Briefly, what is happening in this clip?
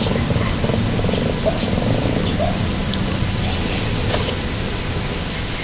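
Steady background: a constant high-pitched drone over a low rumble, with a few faint small clicks from handling a small metal grease fitting.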